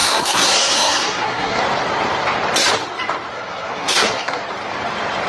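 E&F Miler steel roller coaster train rolling slowly into the station at the end of the ride: a steady rumble of wheels on steel track, with a few sharp clacks, two just under half a second in and the loudest about two and a half and four seconds in, and a short hiss about half a second in.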